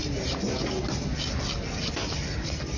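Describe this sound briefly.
A large knife scaling a fish and striking a wooden chopping block: a quick, irregular run of sharp scrapes and clicks.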